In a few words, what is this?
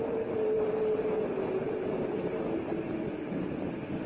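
rumble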